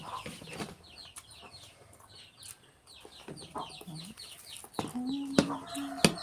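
Chickens: chicks peeping in quick, repeated high chirps, several a second, with a lower call from an older bird partway through. A few sharp clicks of plates being handled come near the end.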